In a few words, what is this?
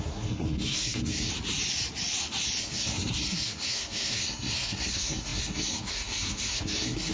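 deck brush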